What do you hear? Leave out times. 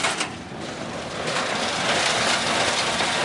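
Tractor and Welger baler running steadily in the field, with a few sharp clicks and knocks from the machinery.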